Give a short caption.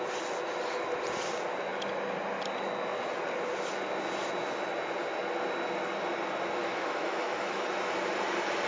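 Electric multiple unit standing at the platform with its onboard equipment running: a steady hum and whine that holds throughout.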